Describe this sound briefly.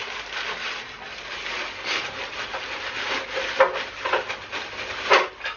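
Clear plastic bag crinkling and rustling as the dust-extraction hood is unwrapped from it, with a few sharp knocks of the part being handled.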